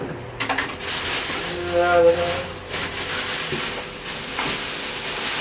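Rummaging in a wall cupboard: plastic bags rustling and stored items shifting. A brief pitched squeak or hum comes about two seconds in.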